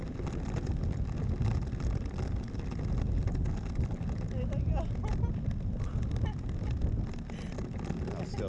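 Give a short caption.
Wind rushing and buffeting over the microphone of a camera hanging from a parasail rig high above the sea, a steady low rumble that swells and eases. Faint voices come through now and then.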